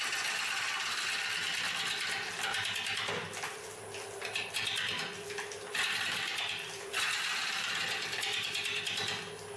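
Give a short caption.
Turning tool cutting into a spinning ash bowl blank on a wood lathe, roughing it round: long stretches of steady scraping cut broken by several short pauses.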